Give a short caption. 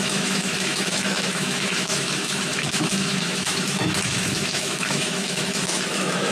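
Bacon sizzling and popping in a non-stick frying pan on a portable camping stove. Metal tongs click and scrape against the pan now and then as the rashers are turned.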